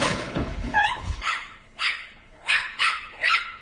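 An animal giving a run of about six short, sharp, bark-like calls, after a muffled rumbling noise and a few quick rising chirps in the first second or so.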